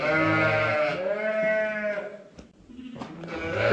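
Sheep bleating in the barn: one long bleat lasting about two seconds, then a shorter, fainter one near the end.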